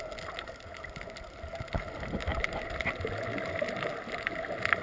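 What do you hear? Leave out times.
Underwater sound picked up through a GoPro's waterproof housing: a muffled, steady rush of water with many scattered sharp clicks.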